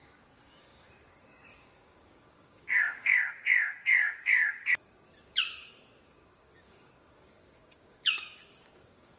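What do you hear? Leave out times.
Male magnificent bird of paradise calling.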